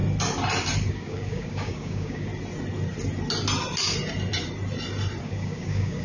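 Metal fork clinking and scraping against a ceramic plate as slices of stewed beef tongue are set in place: a couple of light clicks about half a second in, then a quick cluster of clinks around three and a half seconds in, the loudest of them. A steady low hum runs underneath.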